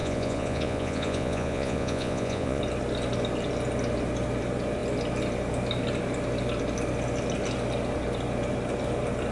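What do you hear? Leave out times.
Drinkwell Platinum pet fountain running: a thin stream of water trickling steadily from the spout into the bowl, over a steady low hum.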